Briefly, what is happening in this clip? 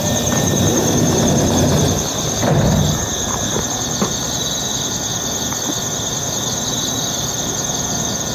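Crickets chirping steadily in a high, even trill.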